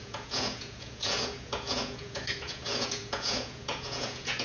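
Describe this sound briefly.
Hands pressing and rubbing vinyl transfer tape onto a chalkboard sign.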